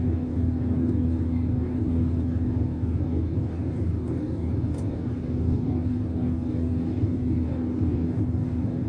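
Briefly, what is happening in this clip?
Jet airliner cabin noise in flight: a steady drone of engines and rushing air with a constant low hum.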